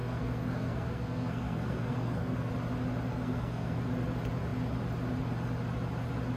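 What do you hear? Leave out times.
Steady low mechanical hum with an even hiss of air noise, the background drone of the indoor hall's ventilation.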